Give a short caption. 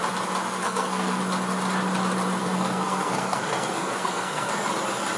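Model train running on the layout's track: a steady motor whirr with wheels clicking over the rail joints.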